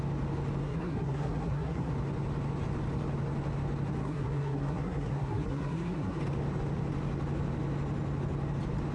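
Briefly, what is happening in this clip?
Semi truck's diesel engine droning steadily at highway cruising speed, heard from inside the cab with road noise.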